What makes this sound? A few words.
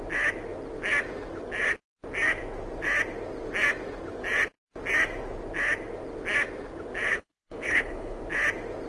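animal call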